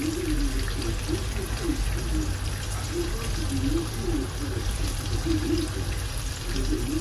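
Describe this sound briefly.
Battered squid pieces deep-frying in a pan of hot oil.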